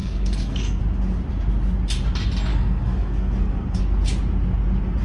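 Indoor shooting range ambience: a steady low rumble, with a few faint sharp cracks about half a second in, twice around two seconds and twice around four seconds.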